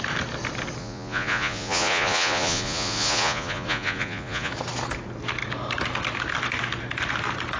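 Typing on a computer keyboard: an uneven run of quick keystroke clicks, growing denser in the second half, over a steady low hum.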